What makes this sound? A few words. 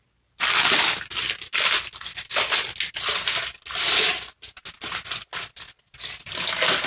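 plastic bag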